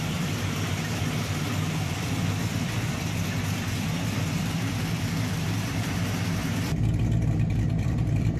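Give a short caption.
Small-block Chevy V8 running steadily on an engine dyno.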